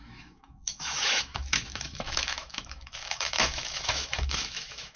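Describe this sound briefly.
Plastic shrink wrap on a sealed trading-card box being slit with a box cutter and torn off, crinkling. A few short scrapes and clicks come first.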